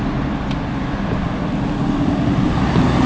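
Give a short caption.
Road traffic: about four cars pass one after another, each a rush of engine and tyre noise that swells and fades.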